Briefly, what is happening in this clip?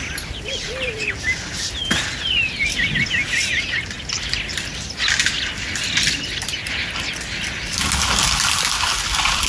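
Birds calling and chirping in short calls and trills, over the rustling and snapping of acacia branches as African elephants feed on the tree.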